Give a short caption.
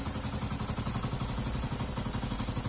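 Engine of a motorized outrigger fishing boat running steadily and loud, with an even, rapid beat.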